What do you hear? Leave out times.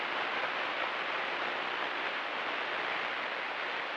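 Steady cabin noise of a Cessna 172 Skyhawk in flight, an even rushing hiss of engine and airflow.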